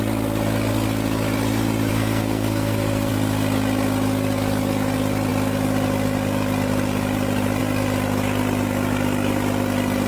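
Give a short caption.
Modified New Holland tractor's diesel engine running hard at a steady speed under heavy load as it drags a weighted harrow. The engine note holds almost unchanged throughout.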